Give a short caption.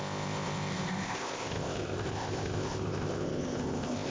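Small chainsaw cutting into a hickory handle blank, revved up and let back down over and over as it makes a row of cuts.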